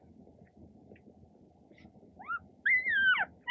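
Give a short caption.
Newborn dachshund puppies squeaking and whimpering as they nurse.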